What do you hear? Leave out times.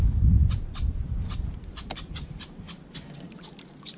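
A small largemouth bass splashing at the surface and dripping as it is reeled to the kayak and lifted out. The sound is a run of sharp, irregular clicks and small splashes.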